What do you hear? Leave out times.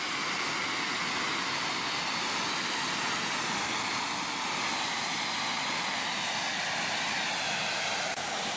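Thompson B1 steam locomotive 61306 Mayflower blowing off steam: a loud, steady hiss as excess boiler pressure is vented into the air.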